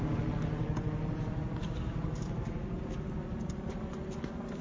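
Steady engine hum of a passing motor vehicle, slowly fading, with a few sharp knocks of a tennis ball struck by a racket.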